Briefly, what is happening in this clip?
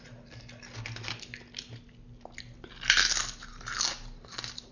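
Close-miked eating: a person biting and chewing crunchy food.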